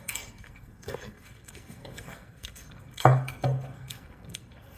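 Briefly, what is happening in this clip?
Metal fork and spoon clinking and scraping against a ceramic bowl of noodle soup, with the mouth sounds of eating.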